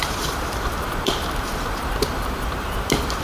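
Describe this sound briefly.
Wetterlings forest axe chopping wood.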